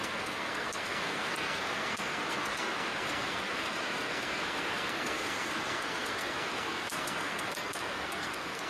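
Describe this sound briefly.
Steady rushing noise with about seven or eight sharp ticks scattered through it.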